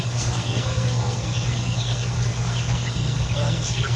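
Near-quiet backyard ambience: faint, rapid high bird chirps repeating over a steady low hum.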